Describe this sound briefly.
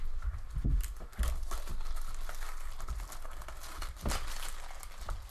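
A trading card box being slit open with a box cutter and the card pack inside unwrapped by hand: wrapper crinkling and tearing, with scattered knocks and clicks of cardboard being handled.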